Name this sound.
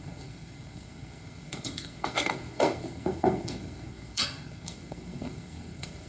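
screwdriver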